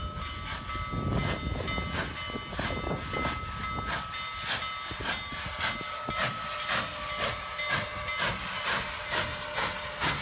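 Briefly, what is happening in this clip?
Union Pacific No. 844, a 4-8-4 steam locomotive, pulling out past with its cylinder cocks open, giving a loud steam hiss.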